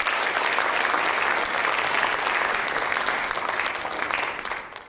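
Audience in a hall applauding, a dense steady clapping that fades out near the end.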